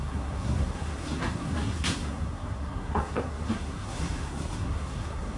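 A few scattered light knocks and clicks from someone moving about on a wooden floor, over a steady low room rumble. Near the end a cat gives one short meow that rises and falls.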